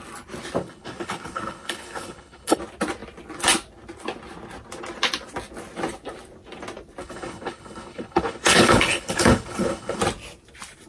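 Plastic doll packaging and its cardboard box being handled: scattered rustling and small clicks, with a louder, denser rustle about eight and a half seconds in.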